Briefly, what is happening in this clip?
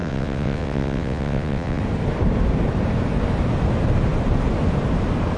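Rough surf breaking and washing against a seawall, a steady dense rumble and hiss, with wind buffeting the microphone.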